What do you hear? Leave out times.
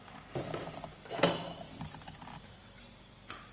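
Metal-bracketed rheostats clinking and knocking against each other as they are rummaged in a box: a few separate clatters.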